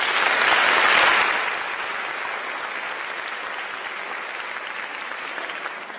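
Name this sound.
applause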